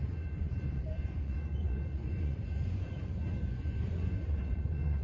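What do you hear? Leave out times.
Freight train's loaded gondolas and flatcars rolling steadily past, their wheels rumbling over the rails, with a constant high-pitched ringing held above the rumble.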